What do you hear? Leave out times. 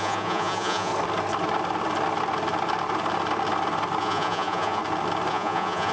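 Metal lathe running steadily.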